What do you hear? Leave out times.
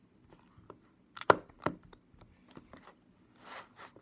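Blue glitter slime being squished, poked and pulled by fingers in a plastic tub, giving irregular sharp clicks and short squelchy pops.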